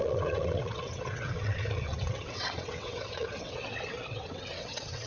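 Thin stream of white liquid poured from a plastic packet into an aluminium pot of hot, steaming egg curry gravy: a steady pouring and trickling.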